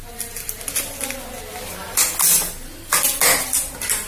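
Cellotape being pulled and torn from a desk tape dispenser: a few short scratchy pulls in the second half, among light handling of paper strips and plastic straws.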